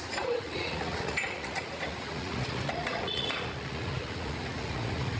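Short metallic clinks and taps as a Yamaha NMAX scooter's rear gear case is handled and fitted into place by hand, over a steady low hum that builds about halfway through.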